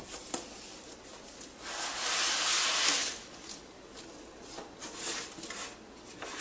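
Cardboard laptop-box packaging being handled: a long scraping slide of cardboard about one and a half seconds in, then rustling and light knocks as cardboard pieces are pulled out of the box.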